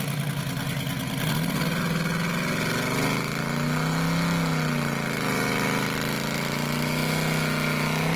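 Supercharged V8 muscle car engine held at high revs during a burnout, its note rising and falling, with the rear tyres spinning on the asphalt.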